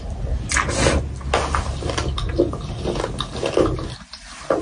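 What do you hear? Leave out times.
Close-miked mukbang eating sounds: a person chewing and biting into momos and thukpa, with irregular wet mouth clicks and smacks.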